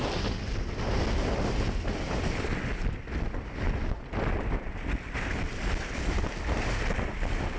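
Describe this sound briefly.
Wind buffeting the microphone over the steady rush of a moving vehicle's road noise.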